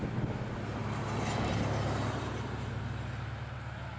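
Road traffic: a motor vehicle passing, swelling to its loudest about two seconds in and then fading, over a steady low engine hum.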